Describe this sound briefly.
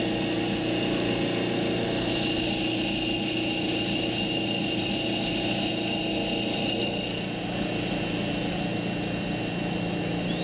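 CW-1020 automatic CNC wood lathe turning a wooden blank: motors running with a steady high whine while the cutter shaves the spinning wood.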